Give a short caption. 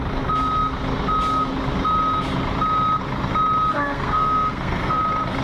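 Reversing alarm of a bus backing up.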